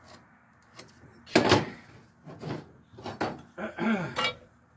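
A short length of wooden 4x4 post being handled, turned and set down on a pickup's tailgate: a few wooden knocks and scraping thuds, the loudest about one and a half seconds in, with a short scrape near the end.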